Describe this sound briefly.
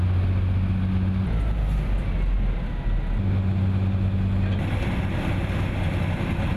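Diesel engines of heavy road-building machines running with a steady low hum, over road-works noise. The engine sound changes abruptly several times.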